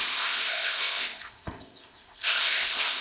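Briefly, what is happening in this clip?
Wet-blasting gun in a home-built blast cabinet spraying a slurry of water and glass beads.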